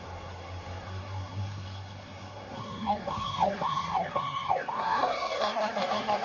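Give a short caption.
Fire engine siren on Browndale Fire Company's Engine 43 as the truck goes by, over the truck's engine rumble.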